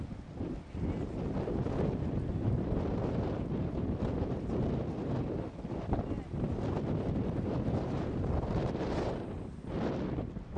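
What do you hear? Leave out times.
Wind buffeting the microphone in gusts, a loud rumbling rush that swells and dies away irregularly.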